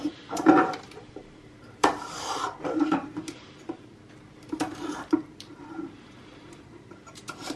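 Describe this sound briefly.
A small knife blade scraping and cutting along the plastic frame of a B&G Neo 8 planar-magnetic driver to free its glued foil diaphragm. It comes as a series of short, irregular scrapes and clicks.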